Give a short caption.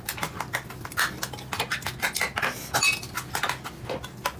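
Eating at a table.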